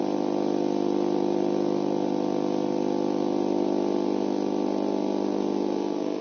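Steady hum made of several even, held tones, with no speech over it; it drops slightly near the end.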